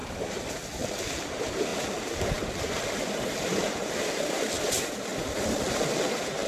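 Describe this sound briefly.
African elephants splashing and sloshing water as they wallow and roll in a waterhole, with wind buffeting the microphone.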